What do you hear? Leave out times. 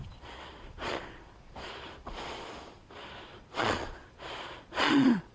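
A person breathing hard close to the microphone: a run of short, noisy breaths in and out at an uneven pace.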